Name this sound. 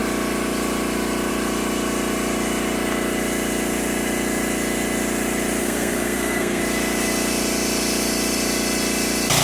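generator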